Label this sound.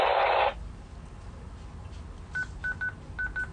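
walkie-talkie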